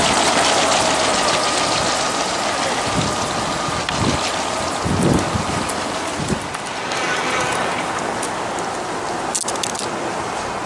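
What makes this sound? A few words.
wind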